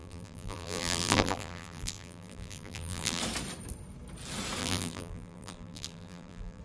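A roller window shade being raised, heard as three noisy swells about a second and a half apart.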